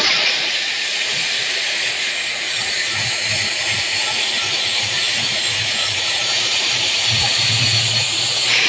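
Angle grinder with an abrasive disc grinding the steel jaw of a pair of blacksmith tongs: a loud, steady hissing grind over a low motor hum. The tone of the grind changes about eight and a half seconds in.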